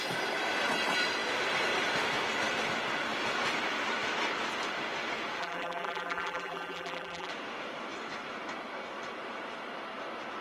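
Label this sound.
diesel train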